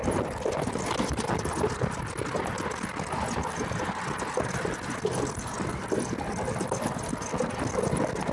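Golf cart rattling and clattering as it rolls over rough gravel ground: a dense, irregular run of knocks and jolts.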